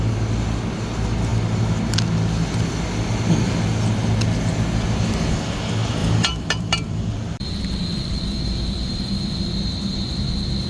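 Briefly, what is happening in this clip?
Ice being chipped and broken off a frozen-up refrigerated case evaporator coil and drain pan, with repeated sharp clinks and knocks of ice over a steady low hum. The ice has built up because the drain is plugged.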